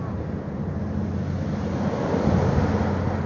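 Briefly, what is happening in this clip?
Shoreline ambience: waves washing and wind buffeting the microphone, swelling a few times, over a steady low engine hum.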